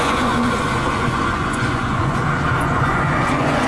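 Steady car noise heard from inside the vehicle: the engine running under a constant rush of wind, with a low hum that comes and goes.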